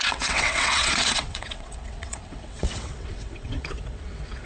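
Plastic sweet packet crinkling and rustling as it is handled, stopping about one and a half seconds in; after that only a few faint clicks and a single soft thump.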